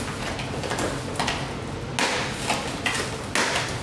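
Small cardboard box handled and its flaps pulled open, with faint rustling and two sharp cardboard snaps a little over a second apart, about two seconds in and again near three and a half seconds.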